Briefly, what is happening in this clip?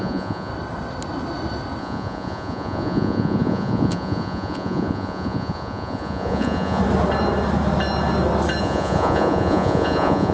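A freight train rolls slowly past with a steady high squeal over the wheel rumble.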